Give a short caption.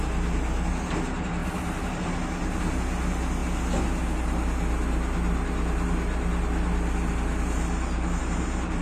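Truck diesel engine running steadily at an even speed while the truck-mounted crane holds the load.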